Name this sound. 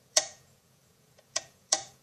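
hammer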